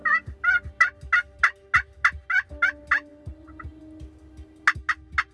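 Wild turkeys calling: a run of loud, sharp notes, about three a second, for about three seconds, then a second run starting near the end.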